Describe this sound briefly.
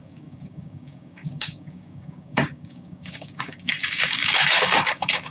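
A foil hockey card pack wrapper crinkling and tearing as it is ripped open, in two spells.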